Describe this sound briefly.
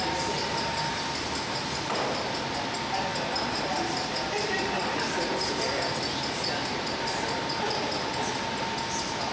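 Steady machine hum and rush filling a large hall.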